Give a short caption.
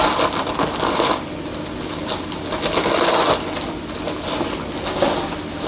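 Parcel packaging crinkling and rustling as it is opened by hand.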